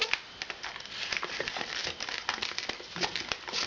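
Latex modelling balloons being handled and twisted by hand: irregular rubbing, crinkling and crackling of the inflated latex, with a couple of brief squeaks.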